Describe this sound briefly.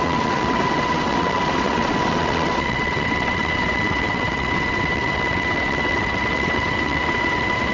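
Steady aircraft engine drone with a constant high whine, heard as cabin noise aboard an aircraft filming from high overhead.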